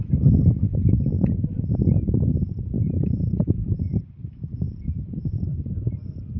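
A cricket chirping in an even rhythm, a little under twice a second, over a loud low rumble with scattered knocks.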